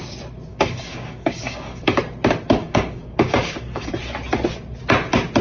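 Metal serving spoon knocking and scraping against a mixing bowl while scooping banana fritter batter: a string of sharp, irregular clicks, several close together at times.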